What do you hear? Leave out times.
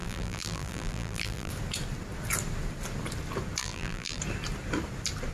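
A person chewing crunchy food with the mouth close to the microphone.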